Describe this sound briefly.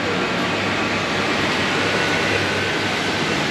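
Steady rumble of city street traffic.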